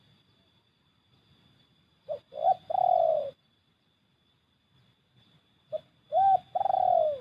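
Spotted dove (terkukur) cooing in the 'seladang gantung' call style, a recording used to lure wild doves. Two phrases come about three and a half seconds apart, each a short note or two and then a longer, drawn-out coo that dips at the end.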